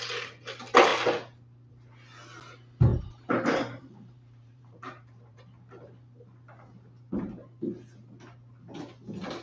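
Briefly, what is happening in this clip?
Indistinct, scattered talk from people around a large room.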